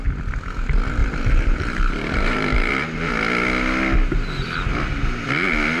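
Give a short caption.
Dirt-bike engine heard from the rider's own on-board camera, revving up and easing off over and over as the bike accelerates and slows through the track. Wind noise and short knocks from the rough ground run along with it.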